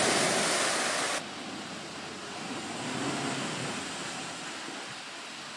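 Land Rover Defender ploughing through a muddy water-filled track: a loud rush of splashing spray, then after an abrupt cut a quieter wash of water around the wheels that swells about three seconds in.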